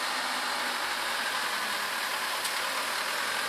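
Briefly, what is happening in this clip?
Case 580 Super M backhoe loader's diesel engine running steadily under load as it lifts a bucket of broken pavement and rock.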